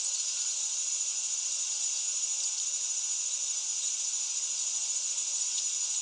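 Steady high-pitched hiss with a thin, steady high whistle running through it and a few faint ticks.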